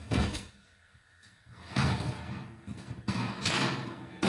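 An oven door and a metal baking pan being handled: a sharp knock about half a second in, then several more knocks and clatters, the loudest near the end.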